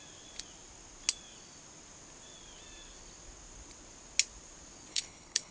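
Sharp metallic clicks of a Heritage Rough Rider single-action revolver being handled and loaded: two single clicks early on, then a quick run of about five clicks near the end. Under them runs a steady high chirring of insects.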